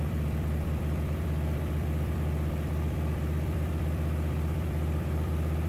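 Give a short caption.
Curtiss-Wright R-2600 Twin Cyclone 14-cylinder radial engine running steadily and loudly, its propeller turning.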